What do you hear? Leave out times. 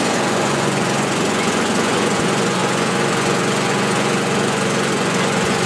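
Mountfield SP53 self-propelled lawnmower's petrol engine running steadily at constant speed, just started after standing unused for three years and burning off white smoke.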